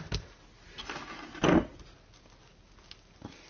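Hands handling a sheet of seitan dough on a kitchen countertop: a few soft taps and rustles, then one sharp thump just under two seconds in, the loudest sound.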